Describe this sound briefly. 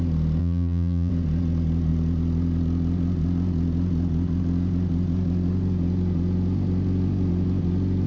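A 2006 Honda CBR600RR's inline-four engine idling steadily on fresh oil just after an oil and filter change.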